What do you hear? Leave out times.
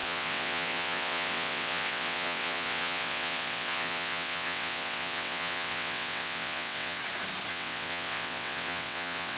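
Heavy rain and hail falling hard, a dense steady hiss of drops and hailstones hitting the ground and trees.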